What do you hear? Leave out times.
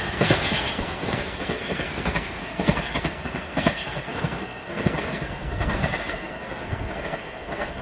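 Shinano Railway SR1 series electric train running through a station without stopping.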